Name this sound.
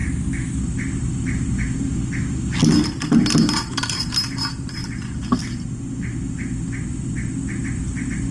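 clatter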